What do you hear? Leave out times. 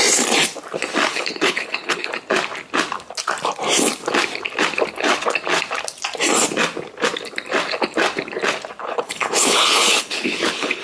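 Close-up eating sounds of Chapagetti black bean noodles and spicy kimchi being crunched and chewed: dense, irregular wet mouth clicks.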